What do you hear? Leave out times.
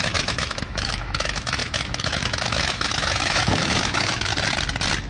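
Ground fountain firework spraying sparks.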